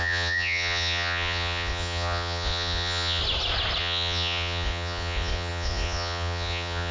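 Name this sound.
animal chorus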